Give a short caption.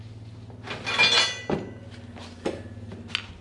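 Steel pieces clinking and knocking as they are handled and set in place under a magnetic drill.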